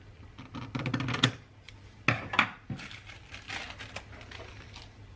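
Scissors cutting a developed roll of film negative into strips, with two sharp snips about two seconds in and smaller clicks from the film strips being handled, over a low steady hum.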